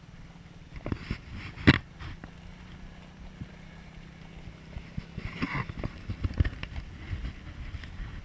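A horse's hooves thudding along a dirt road, with wind on the microphone and a few sharper knocks, the loudest about one and a half seconds in. A steady low hum runs underneath.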